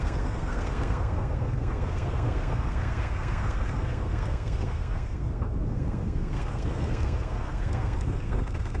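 Strong wind rushing over the action camera's microphone as a downhill mountain bike runs fast down a dirt track, over the steady rumble of tyres rolling on dirt and gravel. Small clicks and rattles from the bike come through at irregular moments.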